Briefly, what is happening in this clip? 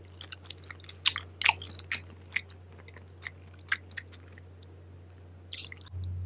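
Close-miked chewing of tteokbokki and fried snacks, with frequent sharp mouth clicks and crunches, over a steady low hum.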